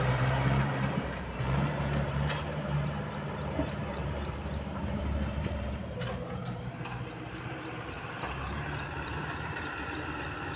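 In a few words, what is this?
tractor engine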